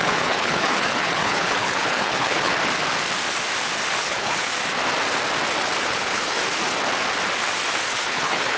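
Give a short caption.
Speedboat running at speed across open water: a steady rushing hiss of water spray and wind past the hull, with no letup.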